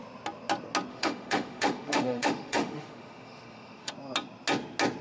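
Hammer tapping a seal driver to seat a new rear axle seal in the axle housing: a quick run of about ten sharp metal-on-metal taps at roughly four a second, a pause of about a second, then several more taps near the end.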